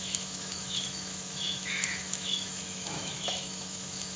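Oil sizzling softly around fried paniyarams in a non-stick kuzhi paniyaram pan, with small crackles. Short bird calls repeat every half second or so in the background.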